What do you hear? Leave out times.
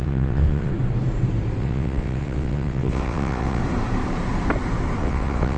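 Steady engine and road noise of a car driving, heard from inside the car.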